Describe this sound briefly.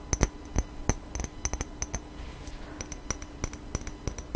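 Fingernails tapping fast and unevenly on a clear spray bottle held close to the microphone.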